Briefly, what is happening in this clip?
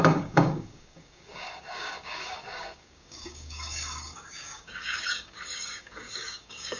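Foosball table being assembled: steel rods rubbing and scraping as they slide through the wooden frame and the plastic players, with handling knocks.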